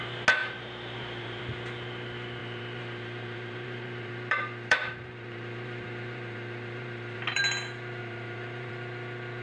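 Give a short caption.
Sharp metallic taps and clinks with a short ring, coming in pairs several times, as a flywheel is centered and clamped in a lathe chuck. A steady low machine hum runs underneath.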